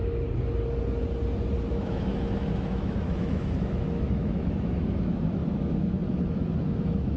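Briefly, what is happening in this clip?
Tommy and AVW car wash dryer blowers blasting air over the car, heard from inside the cabin: a loud, steady rush with a low rumble and a constant hum.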